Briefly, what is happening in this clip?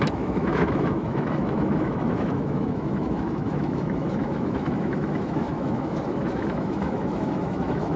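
Miniature steam railway train running along the track, heard from a passenger car: a steady rumble of wheels on rail, with occasional sharp clicks as the wheels cross rail joints.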